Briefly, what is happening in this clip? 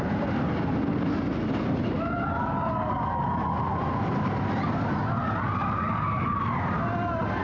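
Expedition Everest roller coaster train running on its track with a loud, steady rumble, while riders let out several long rising-and-falling screams.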